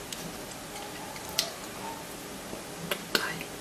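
A few faint, sharp clicks over quiet room tone as a toothpick and a small plastic model part are handled, the strongest a little after three seconds in.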